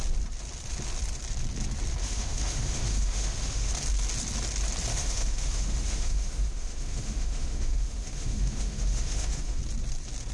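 Car driving in the rain: a steady low rumble of engine and tyres on wet road under the hiss of rain.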